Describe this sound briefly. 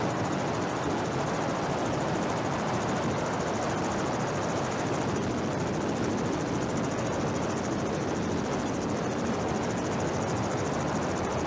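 Helicopter running steadily, its engine and rotor noise heard from on board as a continuous, even rush that does not let up.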